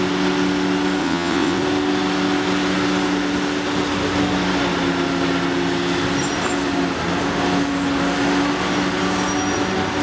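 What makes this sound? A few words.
excavator engine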